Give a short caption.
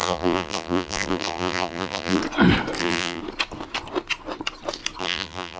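Close-up mouth sounds of people eating: chewing, crunching and biting food in irregular bursts. Occasional sharp clicks are heard among them.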